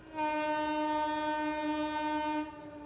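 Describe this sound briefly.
A horn blowing several times.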